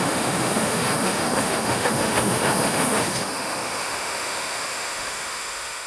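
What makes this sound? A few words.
hand tool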